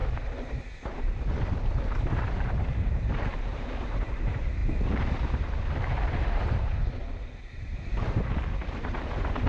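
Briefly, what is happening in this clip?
Wind buffeting the camera microphone with the rumble of mountain bike tyres on a dirt and gravel trail during a fast downhill run.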